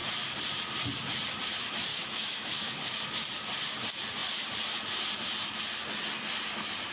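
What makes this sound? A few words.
gang saw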